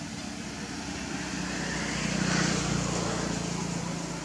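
Engine hum of a motor vehicle that grows louder to a peak about two seconds in, then eases off again, like a vehicle passing.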